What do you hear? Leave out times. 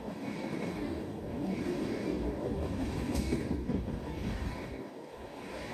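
Freight train of tank cars rolling past.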